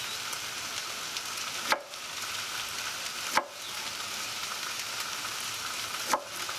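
Bowfin fillet sizzling steadily in grease on a Blackstone flattop griddle. A knife chopping onion on a white oak cutting board gives three sharp knocks, about two, three and a half and six seconds in.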